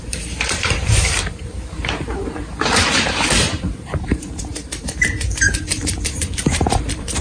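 Shorkie puppies (Shih Tzu–Yorkshire terrier crosses) moving and scuffling on a shag rug: faint pattering and rustling with scattered small clicks, the sharpest about three seconds in.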